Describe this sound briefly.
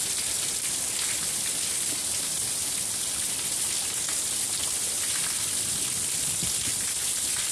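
Heavy monsoon downpour.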